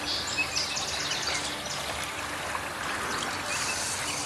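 Small birds chirping and trilling over a quiet river background, with a hiss of splashing water near the end as the hooked carp thrashes in the shallows.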